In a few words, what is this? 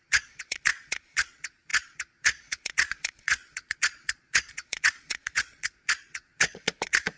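ticking music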